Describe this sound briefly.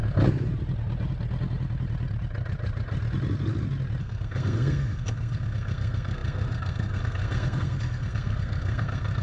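Suzuki Bandit 1200S inline-four motorcycle engine running steadily at low revs.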